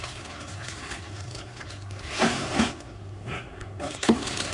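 Clear plastic bags of model-kit sprues crinkling and rustling as they are handled in a cardboard box. The crinkling is louder about two and a half seconds in, and there is a sharp click a little after four seconds.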